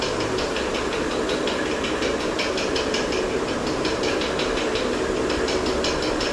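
Raw chicken pieces frying in hot oil in a nonstick pan, with irregular crackling and spitting over a steady low hum.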